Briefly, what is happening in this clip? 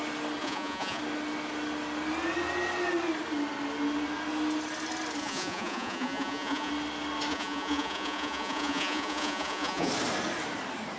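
Front-loader garbage truck's engine running at raised revs to drive the hydraulics.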